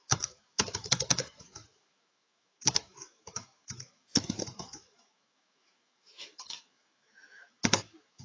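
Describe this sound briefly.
Typing on a computer keyboard: rapid keystroke clicks in several bursts, separated by short pauses.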